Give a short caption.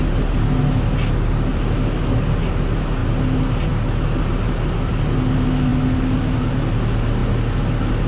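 Towbarless pushback tug running under the nose gear of a Boeing 787-9: a loud, steady mechanical drone with hums that switch in and out.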